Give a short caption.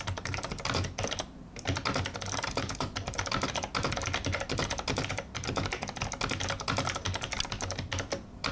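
Continuous typing on an NMB RT-8255C+ keyboard with clicky Hi-Tek Space Invaders switches: a fast stream of soft, high-pitched clicks from the switches' plastic click mechanism, broken by a few brief pauses.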